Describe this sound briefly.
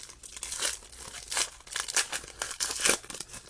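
Foil trading-card pack wrapper being torn open and crinkled by hand.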